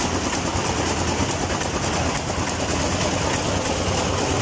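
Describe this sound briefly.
SRIECO sugarcane juicer running, its diesel engine driving the geared crushing rollers as cane stalks are pressed, with a steady fast mechanical clatter.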